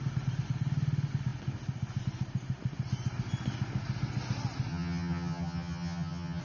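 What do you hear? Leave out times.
Diesel engine of a loaded Mitsubishi sugarcane truck running steadily under load, with an even firing pulse.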